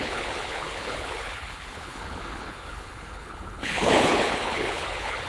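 A rushing, surf-like noise that fades slowly, then swells suddenly just under four seconds in and dies away again.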